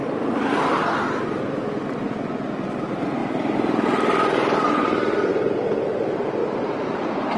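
Steady outdoor background noise that swells twice, about half a second in and again about four seconds in, with one sharp click near the end.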